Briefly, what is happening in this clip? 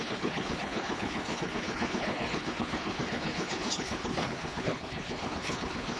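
The sawmill's stationary engine running steadily at idle with an even, fast pulse.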